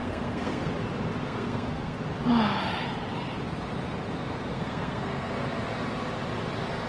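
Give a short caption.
Steady street traffic noise.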